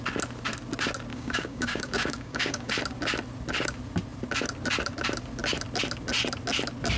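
Small hand-held spray bottle misting water onto watercolour paper: a faint run of quick squirts, about three a second, that stops near the end.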